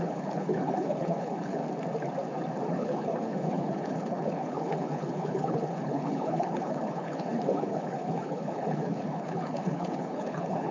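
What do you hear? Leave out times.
Underwater ambient noise heard through a camera's waterproof housing: a steady, muffled wash of fine crackle, with no breathing or bubble bursts.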